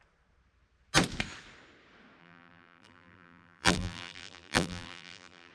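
Three rifle shots: one about a second in, then two close together near four and five seconds in, each trailing off in an echo.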